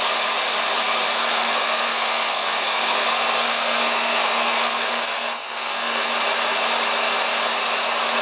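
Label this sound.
CNC router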